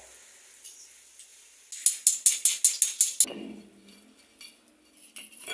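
A wire-mesh frying strainer rapped about eight times in quick succession against the rim of a metal wok, shaking hot oil off freshly fried cassava. A softer clatter and a few light clinks follow as the cassava is tipped onto a china plate.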